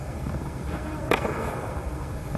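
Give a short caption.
Tennis ball impacts during a rally, racket hits and bounces on the court.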